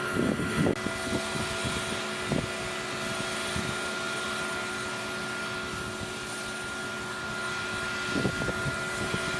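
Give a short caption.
M1 Abrams tank's gas-turbine engine running with a steady high whine.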